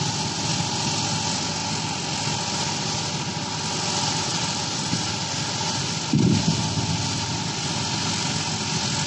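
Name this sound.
wheat thresher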